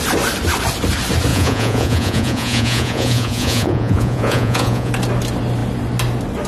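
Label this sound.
scouring pad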